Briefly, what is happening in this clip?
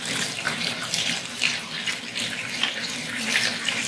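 Hot 3% hydrogen peroxide poured in a steady stream from a stainless steel pot into a plastic storage bin, splashing onto keyboard keys and plastic parts.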